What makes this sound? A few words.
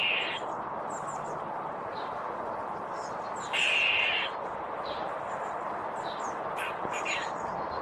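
squirrel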